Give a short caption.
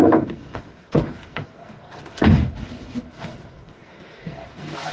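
About half a dozen separate knocks and clunks of parts and packaging being handled and set down.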